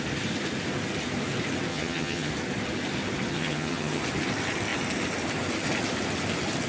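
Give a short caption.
Steady rain falling, a continuous even hiss with no separate drops standing out.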